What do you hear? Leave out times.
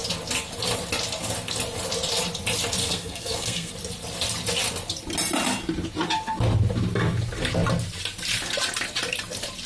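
Tap water running into a stainless steel kitchen sink as metal bowls are rinsed under it by hand, with splashing and occasional knocks of the bowls against the sink.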